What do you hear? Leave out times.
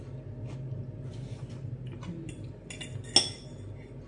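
Metal knife and fork clinking and scraping against glass plates while food is cut.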